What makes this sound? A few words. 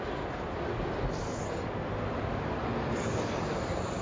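spray paint can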